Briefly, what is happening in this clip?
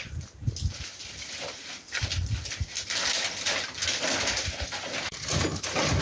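Dry twigs and brushwood rustling and crackling as they are handled, gathered up and laid on a stove top in small bundles, with irregular snaps and scrapes of thin branches.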